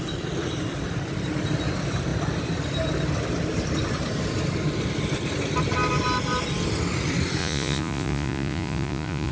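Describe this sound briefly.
Steady road-traffic rumble from vehicles on a dusty road.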